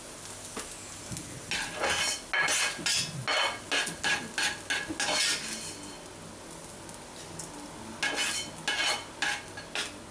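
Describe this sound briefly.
A utensil scraping and scooping fried rice out of a pan into a bowl.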